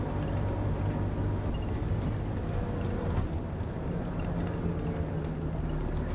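Scania N230UD double-decker bus's five-cylinder diesel engine running under way, heard from inside on the upper deck, its engine note moving higher about three and a half seconds in. A brief hiss comes about one and a half seconds in, and a faint high whine near the end.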